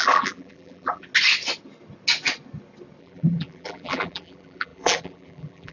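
Kittens scampering and tumbling right at a floor-level camera: irregular scuffs and rustles, with sharp knocks about half a second and four and a half seconds in.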